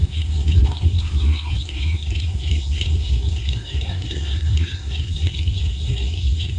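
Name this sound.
chirping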